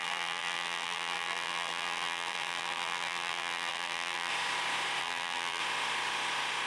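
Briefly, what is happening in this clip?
Engine-driven air compressor of a pumpkin cannon running steadily.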